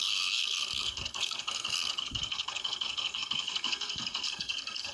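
A boat's engine running with a steady mechanical rattle, the rattle loudest in the first two seconds.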